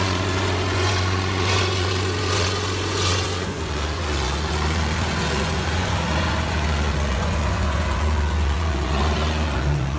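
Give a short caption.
Heavy diesel engines running steadily under load while a loaded tipper truck is towed out of mud.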